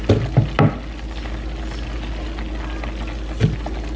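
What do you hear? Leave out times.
Wooden spoon scraping and knocking in a slow cooker's crock as cooked potato chunks are scooped out and dropped into a plastic blender jar.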